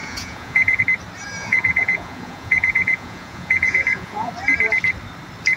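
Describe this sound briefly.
Car's warning chime sounding with the driver's door open.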